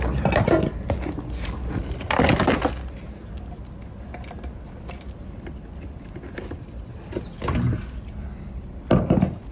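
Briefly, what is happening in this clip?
Hammer blows breaking the concrete mold away from a cast lead ballast keel.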